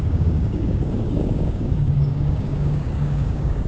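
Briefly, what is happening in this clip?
Motorcycle engine running at low speed amid street traffic, its low note shifting up and down as the bike moves.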